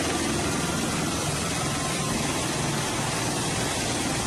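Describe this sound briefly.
Bell Boeing V-22 Osprey tiltrotor running on deck in helicopter mode: its two turboshaft engines and proprotors make a loud, steady rotor and turbine noise.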